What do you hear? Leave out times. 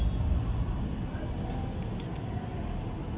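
Steel wrenches clicking and scraping on a brass ball valve as it is gripped and worked to unscrew its body.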